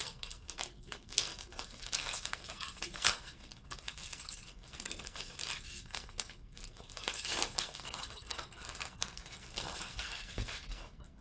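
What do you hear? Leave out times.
Clear plastic wrap being torn and crinkled off a box and cardboard packs of Topps Triple Threads football cards, with cardboard and cards handled.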